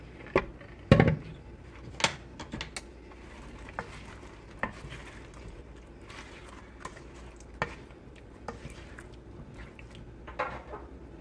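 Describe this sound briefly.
Meatballs tipped into a nonstick pan of thick white sauce.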